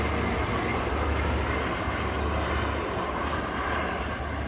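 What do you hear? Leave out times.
GO Transit bilevel commuter train running past on the adjacent track, pushed by its diesel locomotive.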